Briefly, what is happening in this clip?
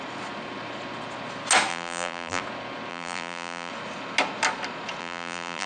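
Irregular sharp mechanical clicks.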